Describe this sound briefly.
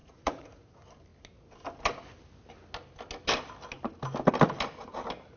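Scattered light metal clicks and rattles of a sheet-metal heat shield being positioned and its bolts started by hand.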